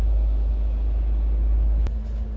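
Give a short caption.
Steady low rumble of engine and road noise inside a moving double-decker bus cruising on an expressway, with an even engine hum.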